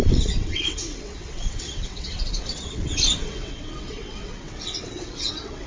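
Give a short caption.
Highflyer tumbler pigeons cooing, low and wavering.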